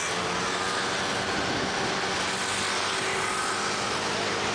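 Motor scooter running steadily under way in traffic, its engine hum under a constant rush of wind and road noise.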